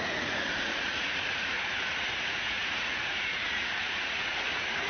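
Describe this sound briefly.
Frecciarossa high-speed train passing at speed.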